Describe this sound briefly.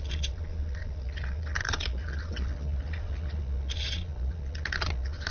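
A cat eating dry kibble from a dish, crunching it in irregular clusters of small crisp crunches and clicks.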